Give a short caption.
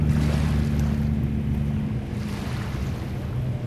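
Low drone of a boat engine out on the water.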